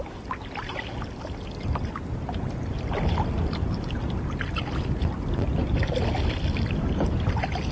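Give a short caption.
Water splashing and lapping against a kayak's hull as it is paddled, with many small irregular splashes.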